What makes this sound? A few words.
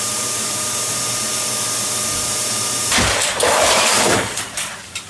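plastic bag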